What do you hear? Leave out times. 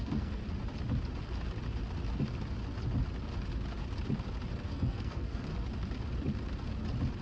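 Car driving in the rain: a steady low road rumble under the hiss of rain.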